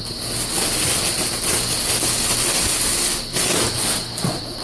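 Rustling and handling noise as fursuit parts and their packaging are unpacked, with a sharp knock a little before four seconds in and a lighter one just after.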